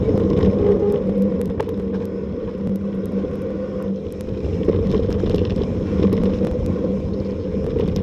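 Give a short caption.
Mountain bike ridden fast, heard from a bike-mounted action camera: wind rushing over the camera and tyres rolling on a dirt trail.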